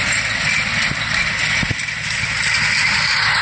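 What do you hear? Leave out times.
Massey Ferguson tractor engine running steadily while it drives a Gallignani round baler through the hay.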